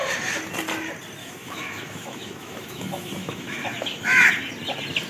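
Chickens clucking on and off, with short scattered calls and one louder call about four seconds in.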